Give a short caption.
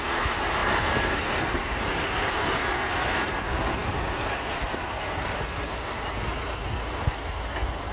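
Loaded three-axle dump truck driving past on dirt, its diesel engine running steadily.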